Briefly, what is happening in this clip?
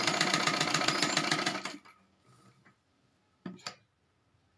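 Domestic sewing machine stitching fabric in two runs.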